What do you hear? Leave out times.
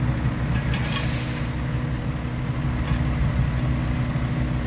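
Heavy work-vehicle engine running steadily at low revs, with a few short hisses and occasional knocks over it.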